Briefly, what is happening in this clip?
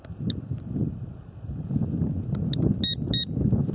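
Wind buffeting the microphone in uneven gusts. A handheld electromagnetic-field meter gives a few faint chirps.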